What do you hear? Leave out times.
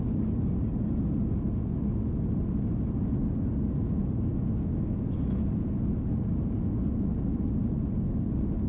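Steady low rumble inside the cabin of an Airbus A330-200 rolling on the ground toward takeoff: engine and wheel noise at an even level, without the rising roar of the takeoff run.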